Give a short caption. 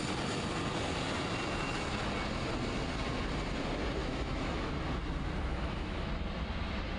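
Jet engines of an Airbus A320-family airliner running as it rolls along the runway: a steady, even engine noise that holds at one level throughout.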